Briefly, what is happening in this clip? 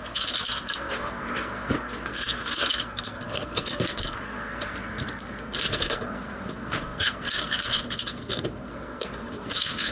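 Irregular clicks, taps and light rattles of small metal and plastic toy-truck parts being handled and fitted together: a Mini Tonka stake truck's pressed-steel chassis, wheel axles, stake body and cab being reassembled by hand.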